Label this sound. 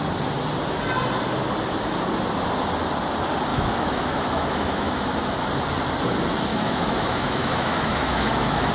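ambient noise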